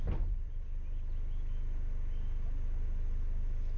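A car engine idling with a steady low rumble, heard from inside the stopped car, with one sharp thump near the start.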